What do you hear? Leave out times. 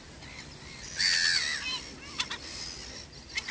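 A colony of black-headed gulls calling: many short, harsh, arched calls overlapping in clusters.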